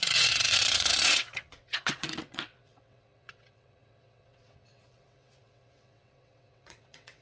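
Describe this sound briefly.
Small clicks and rustles of phone glass and parts being handled on a silicone repair mat over a steady low hum.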